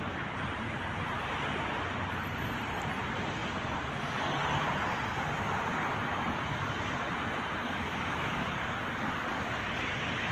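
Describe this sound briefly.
Steady road traffic noise, a continuous hum of cars with a few passing vehicles swelling slightly louder now and then.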